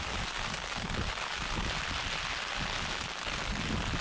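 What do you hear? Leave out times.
Strong wind gusting and buffeting the microphone: an irregular low rumble over a steady hiss, starting abruptly a moment in.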